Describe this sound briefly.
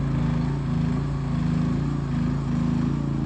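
Mini excavator's Briggs & Stratton 420cc gas engine running steadily while the machine travels on its rubber tracks.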